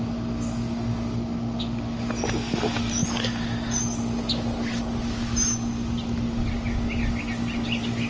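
Birds chirping over a steady low hum, with a quick run of repeated chirps in the last few seconds.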